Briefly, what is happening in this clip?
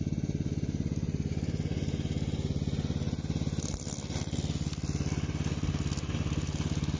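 Remote-control tracked lawn mower's small petrol engine running steadily at working speed while its blades cut through tall dry grass, with a dense crackling hiss of the cutting over the engine's drone.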